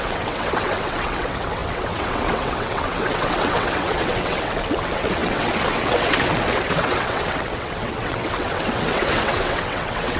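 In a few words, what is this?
stream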